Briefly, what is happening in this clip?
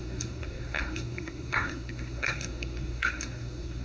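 Silicone pop-it fidget toy having its bubbles pressed in quick succession.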